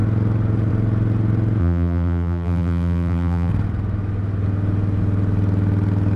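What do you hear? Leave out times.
Harley-Davidson V-twin engine and exhaust running steadily under way, an even low note.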